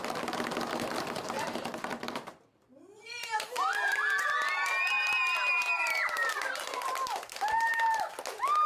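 A drum roll of many hands rapidly drumming on classroom desks for about three seconds, stopping abruptly. After a brief hush, a group of children cheers and shouts in high voices, with some clapping.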